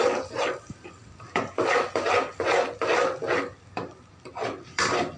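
Metal spatula scraping and stirring thick tomato curry masala in a steel kadai: a string of short, irregular rasping strokes, with a brief lull a little after the middle.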